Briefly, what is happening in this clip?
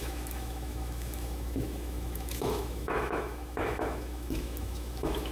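Wooden spatula working a runny egg-and-cheese mixture over potatoes in a nonstick frying pan: soft wet squishing.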